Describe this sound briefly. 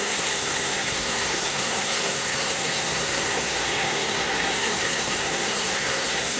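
Band sawmill running, its blade cutting lengthwise through a teak log with a steady mechanical drone.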